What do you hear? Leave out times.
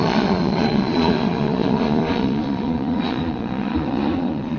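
Small twin-engine business jet with rear-mounted turbofans flying low overhead.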